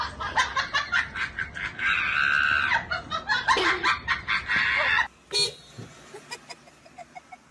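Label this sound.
car horn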